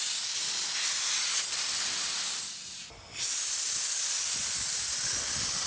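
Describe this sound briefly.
Air carbon arc gouging on steel: a loud, steady hiss of the compressed-air jet and arc blowing out molten metal, gouging out a crack and old weld on the excavator tilt bracket.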